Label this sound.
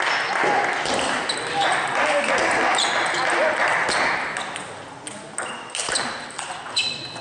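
table tennis ball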